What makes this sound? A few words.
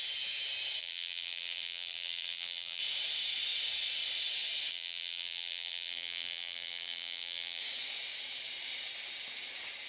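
insects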